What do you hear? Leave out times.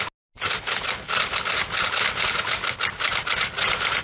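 Typewriter keys clacking in a rapid, continuous run of strokes.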